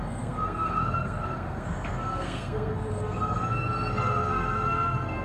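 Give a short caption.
Approaching diesel freight train led by a GE AC44CW: a steady low engine rumble.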